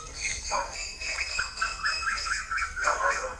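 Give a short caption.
Birds calling.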